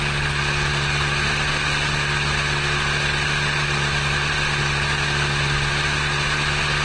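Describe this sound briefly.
A boat's motor running at a steady speed, a constant low hum that never changes.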